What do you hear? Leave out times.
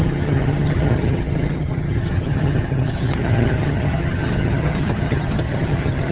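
Steady rumble and road noise of a moving vehicle, heard from on board.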